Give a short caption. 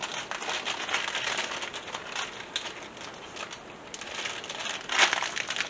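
Plastic food packaging crinkling and rustling as it is handled, loudest in two spells.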